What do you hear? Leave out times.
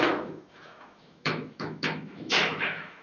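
Foosball table in fast play: the ball knocks against the figures and walls, and the rods clack as they are slid and spun, in quick clusters of sharp knocks.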